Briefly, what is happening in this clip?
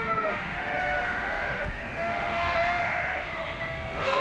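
A barn full of sheep and lambs bleating, many overlapping calls with no let-up. The lambs and ewes have just been separated from each other for weaning.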